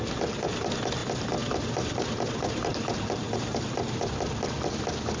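Rapid, even knocking and rattling of a cardboard box, about six knocks a second, over a low steady hum, as the box is jostled for a bumpy ride.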